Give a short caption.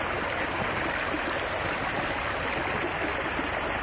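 Small stream rushing over a log and stones in a low cascade, a steady rush of water.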